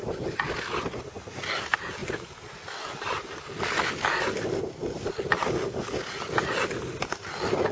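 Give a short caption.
Nordic touring skate blades gliding and pushing over clear lake ice.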